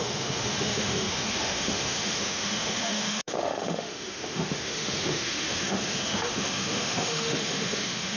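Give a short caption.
BR Standard Class 4MT 2-6-0 steam locomotive hissing steam as it works away.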